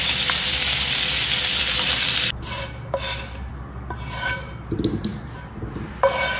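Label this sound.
frying shrimp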